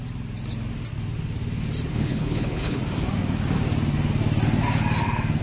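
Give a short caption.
Hand-held vegetable peeler scraping the skin off a potato in short, irregular strokes, over a low rumble.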